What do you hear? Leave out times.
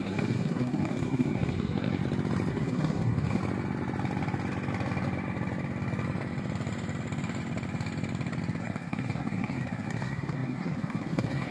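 Small engines of a brush cutter and a mini tiller running together at a steady warm-up idle, the brush cutter with a little throttle set.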